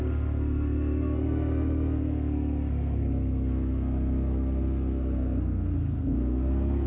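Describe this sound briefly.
Motor vehicle engine running continuously under load.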